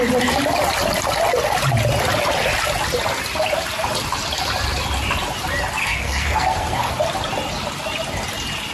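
Spring water trickling and running in a steady, fairly faint stream.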